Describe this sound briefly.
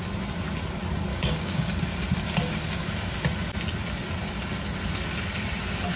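Food sizzling in hot oil in a nonstick wok, a steady frying hiss broken by a few sharp clicks.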